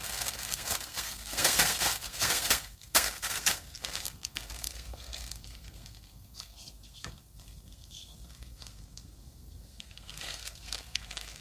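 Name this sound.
plastic bag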